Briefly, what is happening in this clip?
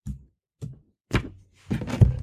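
Oracle cards being handled and dealt onto a wooden tabletop: a string of card snaps, taps and slides, broken by a few short pauses.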